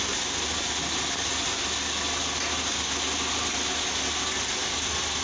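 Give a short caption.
A steady mechanical hum in the background.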